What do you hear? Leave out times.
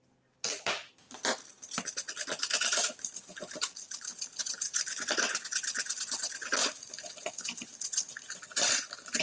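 Metal scraper blade scraping softened black residue off a steel chainsaw guide bar in a metal tray.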